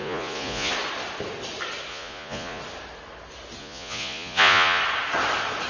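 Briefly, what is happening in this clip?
Wooden training spears clacking together in sparring: a series of sharp knocks, about nine in all, each ringing out in a large echoing hall.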